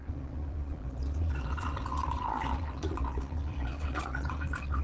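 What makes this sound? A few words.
water pouring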